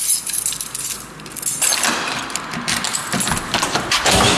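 A bunch of keys with a car key fob jangling in hand, rattling more busily from about two seconds in, with a louder knock near the end as the front door swings shut.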